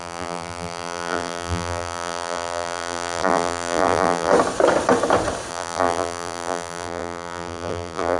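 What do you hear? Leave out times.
A wooden spoon stirring and scraping through lobster meat and vegetables sautéing in butter in a frying pan, over a faint sizzle.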